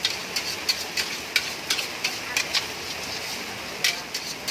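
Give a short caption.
Metal spatula clanking and scraping against a steel wok in quick, irregular strokes while stir-frying, over a steady rush of background noise.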